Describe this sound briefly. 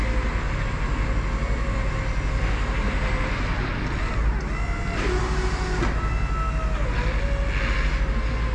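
Skyjack SJIII-6832 electric scissor lift being driven.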